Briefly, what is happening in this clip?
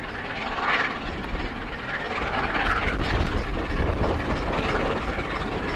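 Peppercorn A1 Pacific steam locomotive 60163 Tornado, a three-cylinder engine, working hard with a rapid chuffing exhaust as it hauls its train up the grade.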